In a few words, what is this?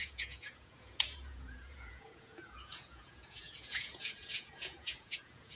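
pastry sheets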